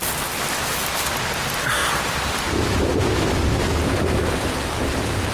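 Steady heavy rain hissing on forest foliage. About two and a half seconds in, a low rumble joins it and runs on.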